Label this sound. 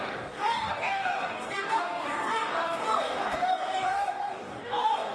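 crowd shouting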